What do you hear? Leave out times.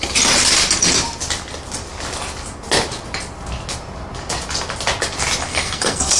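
Footsteps crunching and grinding on broken glass shards covering a floor, in uneven crackling bursts.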